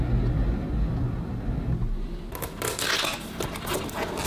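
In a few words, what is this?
plastic wrap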